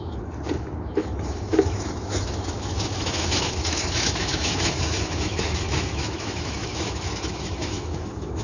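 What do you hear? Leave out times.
Backyard ambience.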